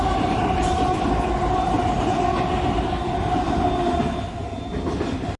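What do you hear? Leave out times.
Two SSR diesel locomotives hauling an empty coal train past at close range: a loud, steady engine note with a whine over rumbling wheels on the rails.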